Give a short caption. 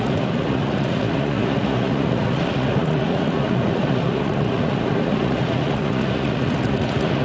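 Cabin sound of a VW Golf GTI's 2.0-litre turbocharged four-cylinder engine cruising at speed: a steady engine drone under loud tyre and wind noise on a wet road.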